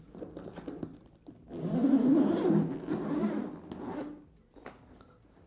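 The zipper of a suede soft rifle case being pulled open. Light handling rattles come first, then one long zip of about three seconds, then a small click about five seconds in.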